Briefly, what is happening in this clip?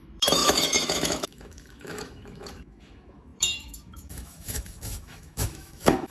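Kitchen food-prep sounds: a cleaver chopping peeled pineapple on a cutting board in a string of knocks, among clinks of glass and utensils and a few short rustling or pouring stretches.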